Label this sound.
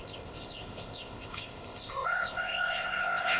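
rooster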